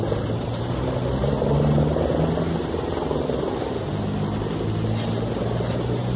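A low, steady engine drone whose pitch shifts a little a couple of times.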